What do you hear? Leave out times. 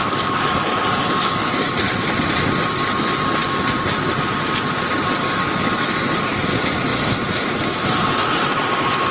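Engine running steadily, driving a tube-well centrifugal water pump through a drive shaft, with a steady whine. Water gushes hard out of the discharge pipe into the channel.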